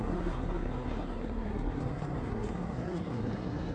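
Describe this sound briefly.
Paramotor engine and propeller running in flight over wind on the microphone, after an in-flight restart.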